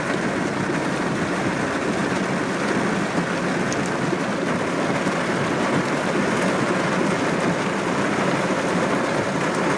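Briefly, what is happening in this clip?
Heavy thunderstorm rain pouring down in a steady, unbroken hiss.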